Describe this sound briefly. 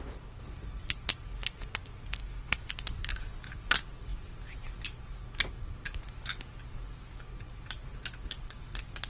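ASMR hand sounds: palms and interlocked fingers rubbing and pressing together right at the microphone, making a dense, irregular run of crisp little clicks and crackles.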